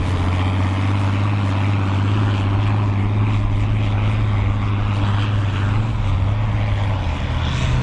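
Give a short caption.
Volvo BM 810 Turbo tractor's turbodiesel engine running hard under heavy load while pulling a plough at speed.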